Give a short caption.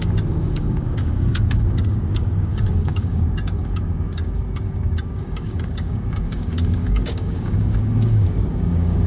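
Jaguar XKR's supercharged V8 and tyre noise heard from inside the cabin on the move. The engine note rises and falls as the car speeds up and slows, with scattered light clicks.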